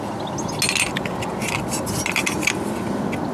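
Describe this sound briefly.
Small metal clicks, rattles and scrapes in several short bursts as a headlight bulb and its metal bulb holder are handled and fitted into the headlight bowl.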